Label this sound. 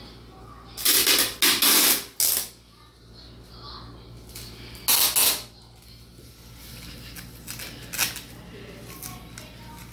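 adhesive tape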